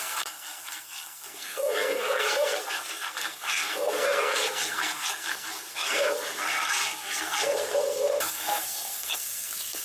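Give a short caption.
Metal spoon scraping tomato paste out of a bowl and stirring it into peppers frying in olive oil in a non-stick pan, with light sizzling.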